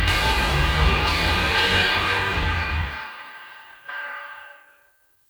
Südostviertel, Essen, Deutschland - essen, blackbird, traffic and bells
An der Auferstehungskirche. Eine Amsel kommt aus dem Gebüsch und schirpt. Verkehr passiert die Strasse. Die Stundenglocke der Kirche.
At The Auferstehungs Church. A blackbirb coming out of a bush chirps constantly. The passing street traffic. The hour bell of the church.
Projekt - Stadtklang//: Hörorte - topographic field recordings and social ambiences
Essen, Germany